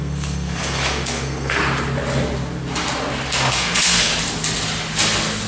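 Bible pages rustling as they are leafed through: a handful of short, soft paper rustles, the loudest about three and a half seconds in, over a faint steady low room hum.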